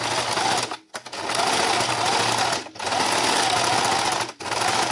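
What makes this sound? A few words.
sewing machine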